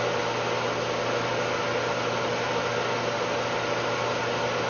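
Steady background hiss with a low, even hum, like a running fan; no clicks or knocks stand out above it.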